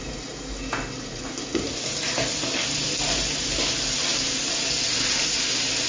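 Diced bacon and a spoon of butter sizzling in a frying pan, muffled under a glass lid at first and louder once the lid comes off about one and a half seconds in. A spatula stirs in the pan with a few light knocks.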